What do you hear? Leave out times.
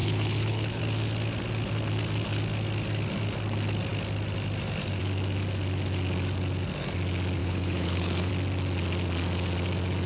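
BVP tracked infantry fighting vehicle's diesel engine running under way, heard up close from atop the hull as a loud, steady low drone.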